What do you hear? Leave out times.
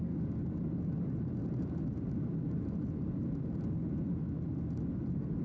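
Cabin noise of a Boeing 737-800 in flight, heard from a window seat over the wing: the CFM56-7B turbofans and the rushing air make a steady low rumble that stays even throughout.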